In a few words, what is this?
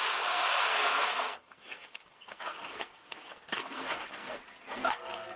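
circular saw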